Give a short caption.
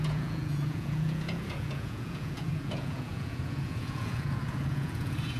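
A steady low engine-like drone, with a few sharp clicks scattered through it.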